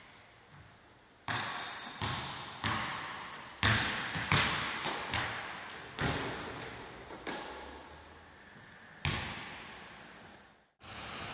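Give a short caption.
A basketball being dribbled on an indoor court, a steady run of bounces, each one echoing in the large hall, with a few short high squeaks.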